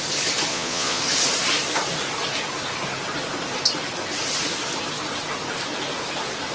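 Hot oil in a wok sizzling as crumbed barramundi pieces are lowered in, the sizzle swelling each time a piece goes in. Two light clicks, one partway through and one near the end.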